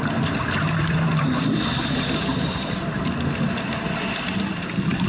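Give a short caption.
Underwater sound at a scuba dive.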